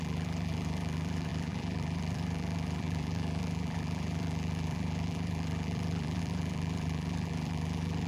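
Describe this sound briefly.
Honda 2000 portable inverter generator running at a steady, even speed, carrying the RV air conditioner's fan before the compressor load comes on.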